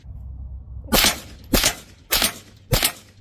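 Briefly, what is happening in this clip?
Rifle shots, sharp and short: about six single shots spaced irregularly.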